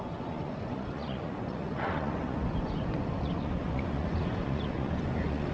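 Steady outdoor ambience of wind and traffic rumble. It gets a little louder about two seconds in, and faint short high chirps come roughly once a second.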